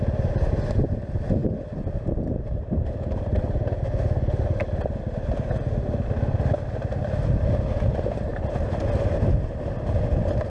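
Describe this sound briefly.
Enduro motorcycle engine running steadily on a trail ride, its note drifting slightly up and down with the throttle.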